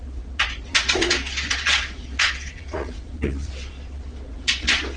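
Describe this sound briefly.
Sprinkles pinched from a jar and dropped onto a chocolate-coated pretzel rod, ticking onto a paper plate beneath it.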